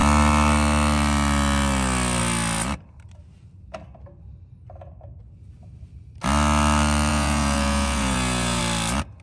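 Battery-powered press tool crimping a 3/8-inch copper refrigerant fitting, run twice. Each cycle is a motor whine of about three seconds whose pitch sinks slowly as the jaws close under load, then cuts off suddenly.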